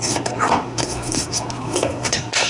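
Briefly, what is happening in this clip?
A tarot deck being shuffled by hand.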